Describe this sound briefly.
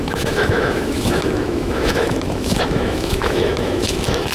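Footsteps through dry scrub and undergrowth: brushing past branches and grass, with twigs and leaf litter crackling and snapping underfoot in many short, irregular clicks.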